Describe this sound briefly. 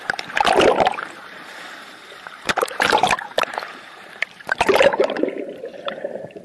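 Water sloshing and gurgling against a moving action camera underwater, heard muffled.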